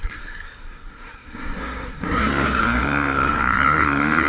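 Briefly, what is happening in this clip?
KTM 250 SX-F four-stroke single-cylinder motocross engine revving hard and backing off again and again, its pitch rising and falling with each throttle and gear change, heard from a helmet-mounted camera.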